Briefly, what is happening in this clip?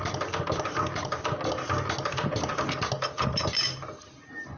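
Fast metallic clatter from a diesel engine as it is turned over to test the injection pump after its delivery valve was cleaned.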